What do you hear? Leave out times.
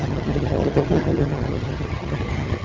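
New York City Subway train rumbling and clacking on the elevated steel track, easing off gradually, with wind buffeting the microphone.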